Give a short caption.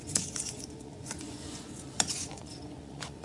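A handful of sharp, separate clicks and taps of metal feeding tongs against a clear plastic feeding dish.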